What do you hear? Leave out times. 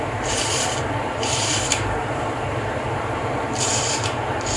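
Full-hollow-ground straight razor (Filarmonica Tridur) scraping through lathered stubble in about six short rasping strokes, with pauses between them.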